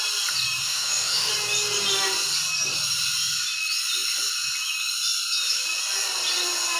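A steady high-pitched buzzing drone, made of several whining tones layered together.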